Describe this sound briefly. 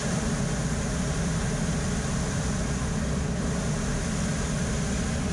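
Hot air balloon's propane burner firing during the landing approach.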